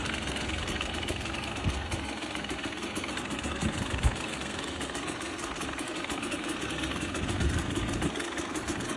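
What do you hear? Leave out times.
2023 GasGas EC250's two-stroke single-cylinder engine, breathing through a full FMF exhaust, idling steadily.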